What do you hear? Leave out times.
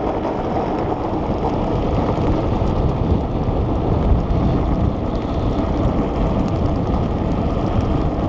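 Steady rush of wind over the camera microphone mixed with the roll of the speed trike's hard wheels on asphalt as the unpowered gravity trike runs downhill at speed.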